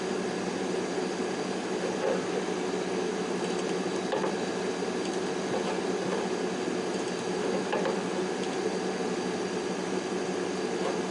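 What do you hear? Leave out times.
Steady hum of a running server's cooling fans, even and unchanging, with about five sharp mouse-button clicks spread through it.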